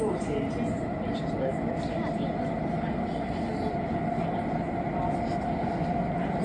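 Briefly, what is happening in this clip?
Elizabeth line Class 345 train running through a tunnel, heard from inside the carriage: a steady rumble with a motor hum and a whine.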